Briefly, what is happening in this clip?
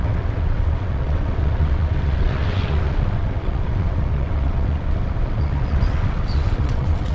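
Steady low rumble of wind and rolling noise on an action camera's microphone while cycling.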